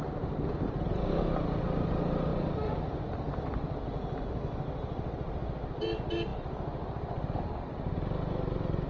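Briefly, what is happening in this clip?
KTM Duke 125 single-cylinder motorcycle riding at speed on a highway, a steady rush of engine, road and wind noise.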